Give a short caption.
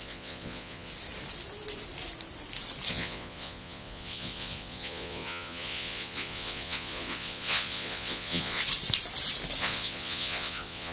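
Young Miniature Schnauzer puppies nursing and squirming against their mother, with soft clicking and crinkling of the plastic sheet under them throughout.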